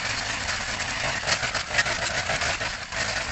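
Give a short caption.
Honda GX35 single-cylinder four-stroke brush-cutter engine running at cutting speed while the cutter swings through tall grass. Its sound dips briefly several times as the throttle is eased and opened again.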